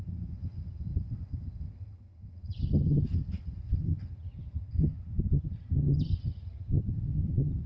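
Wind buffeting the microphone in irregular gusts, growing stronger about two and a half seconds in. Twice, about three seconds apart, a short high chirp falls in pitch.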